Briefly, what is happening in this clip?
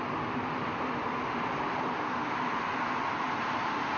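Montreal Metro Azur (MPM-10) rubber-tyred train entering the station, a loud steady rumble of its running gear. Its motor whine falls in pitch as the train brakes to a stop.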